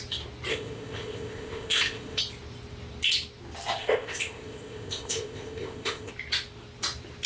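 A person biting and chewing corn on the cob: irregular wet mouth clicks and smacks, several a second at times.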